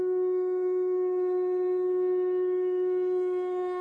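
A single long, loud note blown on a horn-like instrument, held at one unwavering pitch with strong overtones.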